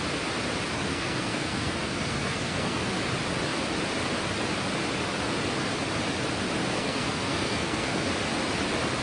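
The Ouzoud waterfalls, water plunging over rock cliffs into a gorge, rushing in a loud, steady, deep wash of noise.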